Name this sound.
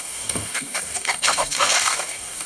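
ambience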